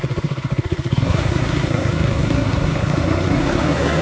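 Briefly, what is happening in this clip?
KTM motorcycle's single-cylinder engine idling with an even beat.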